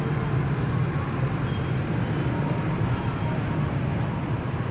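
Steady rumble of road traffic: engines and tyres on the surrounding streets.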